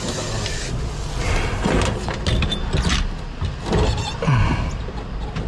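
Metal hand tools and fittings clinking and knocking as a high-pressure washer pump and its gearbox are worked on, a handful of separate clanks over a low steady hum.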